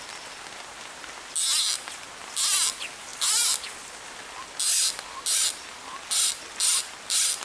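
Fly line hissing in short zips as it is cast and handled through the rod rings: three about a second apart, then a quicker run of about two a second once the line is on the water.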